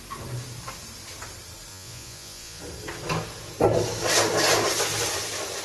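Squat toilet flushing from its wall-mounted plastic cistern: a few light clicks first, then a little over three and a half seconds in water gushes suddenly and loudly into the pan, easing off toward the end.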